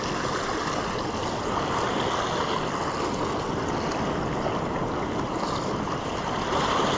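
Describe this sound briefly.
Sea waves washing over rocks in a steady rush of surf.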